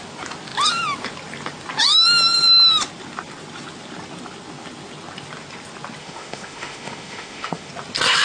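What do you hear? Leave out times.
Kittens meowing.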